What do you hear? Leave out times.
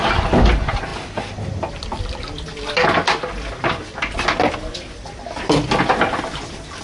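Long metal ladles clinking and knocking irregularly against a large metal cooking pot and a clay bowl as stew is scooped and poured, with liquid sloshing.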